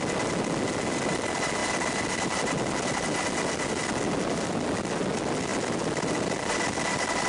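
Coast Guard MH-60 Jayhawk helicopter in flight, heard from aboard: a loud, steady rush of rotor and turbine noise with a steady high whine running through it.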